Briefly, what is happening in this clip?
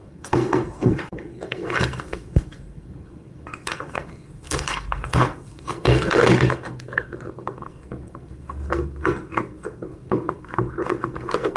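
Handling noise from a small TFT-LCD car monitor and its cable being picked up and turned over in the hands on a wooden tabletop: irregular rustles and scrapes broken by sharp knocks, with short pauses between.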